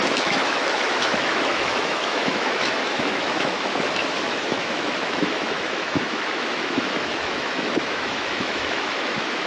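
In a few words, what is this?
stream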